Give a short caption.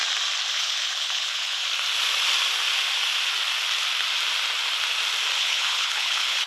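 Wet vegetables dropped into hot oil in a metal wok.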